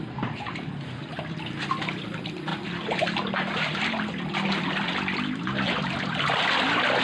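Many Clarias (lele) catfish thrashing at the surface of a concrete pond: a patter of small splashes that grows louder and busier about six and a half seconds in.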